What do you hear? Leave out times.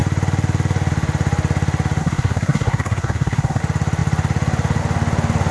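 Liquid-cooled Yamaha single-cylinder motorcycle engine being kick-started: a couple of knocks.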